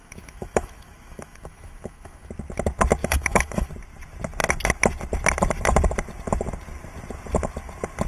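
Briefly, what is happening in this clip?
Mountain bike rattling and knocking as it rides a rough dirt trail over roots and sticks.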